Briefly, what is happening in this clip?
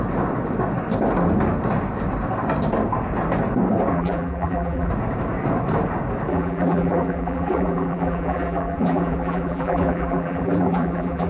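Small hail falling with rain: a steady hiss broken by uneven sharp ticks and knocks as hailstones strike a corrugated roof.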